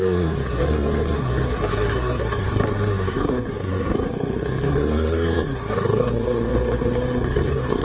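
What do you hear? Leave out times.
KTM Freeride dirt bike engine, heard through a microphone under the seat, revving up and dropping back again and again as the bike is ridden.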